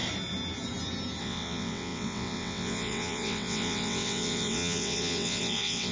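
Dremel rotary tool running with a steady hum. About two and a half seconds in, its bit starts grinding into foam insulation board, adding a loud, hissing scrape.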